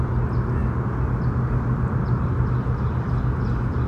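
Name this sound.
ambient noise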